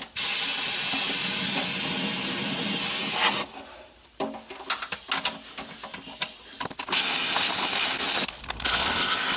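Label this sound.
spray gun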